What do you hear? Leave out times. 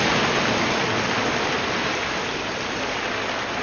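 Atlantic surf breaking against rocks and washing back over them. It rises and falls with each breaker.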